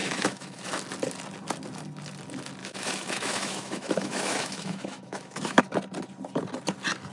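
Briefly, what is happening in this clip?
Plastic mailing bag crinkling and rustling as a parcel is unwrapped by hand, full of irregular sharp crackles, with a cardboard box inside being pulled out and its flaps opened.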